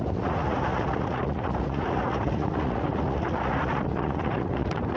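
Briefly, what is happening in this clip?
Strong wind buffeting the camera microphone: a loud, steady low rumble.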